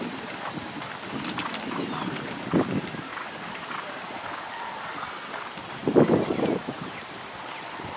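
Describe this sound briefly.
Hoofbeats of a horse trotting and walking on sand arena footing.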